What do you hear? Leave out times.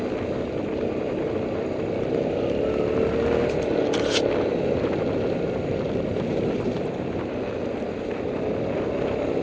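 ATV engine running while riding down a rough, rocky trail, its note rising and falling gently with the throttle, over a rough rumble of tyres on loose rock.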